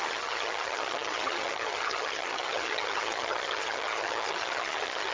中路坑溪, 桃米里 Puli Township - Sound streams
Sound streams
Zoom H2n MS+XY